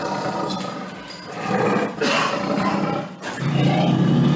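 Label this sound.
big cat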